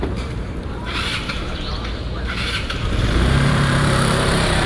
沿海公路312號, Linbian Township, Pingtung County - Late night street
Night outside the convenience store, Late night street, Traffic sound, Seafood Restaurant Vendor, Bird cry
Binaural recordings, Sony PCM D100+ Soundman OKM II